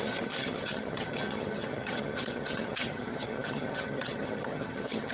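A deck of tarot cards being shuffled by hand: an irregular run of quick, soft card snaps, several a second.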